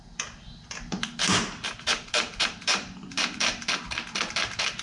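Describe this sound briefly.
Cordless impact driver driving stainless steel screws into a boat hull: several bursts of rapid hammering.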